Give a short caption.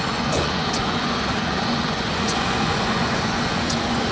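Bombardier CS300's Pratt & Whitney PW1500G geared turbofans at takeoff thrust.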